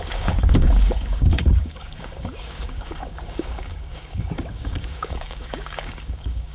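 A hooked trout splashing at the surface of a small stream while being played on a spinning rod: two loud splashes about a half and one and a half seconds in, then quieter water movement.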